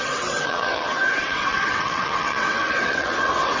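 Handheld hair dryer running steadily while blow-drying hair: a constant rush of air with a steady high whine from its motor.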